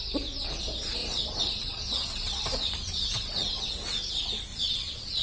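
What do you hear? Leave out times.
Poultry coop sounds: a dense chorus of high, descending chirps runs throughout, with a few low clucks from Aseel chickens.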